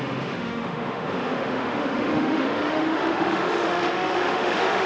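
A pack of Sportsman stock cars racing on a short asphalt oval: the engines blend into a steady drone that grows a little louder as the field comes around.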